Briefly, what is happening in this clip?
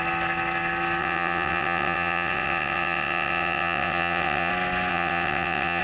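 Hyosung Karion 125 cc motorcycle engine accelerating hard from a standstill.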